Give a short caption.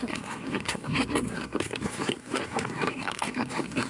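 Close-miked biting and chewing of a slice of sweet potato pizza: a steady run of crunches and mouth clicks.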